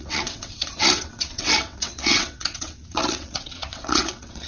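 Hands working on a small Honda single-cylinder engine with its valve cover off: about five short rasping, rustling scrapes, spaced unevenly about a second apart, over a low hum.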